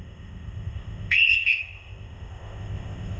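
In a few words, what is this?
orange-headed thrush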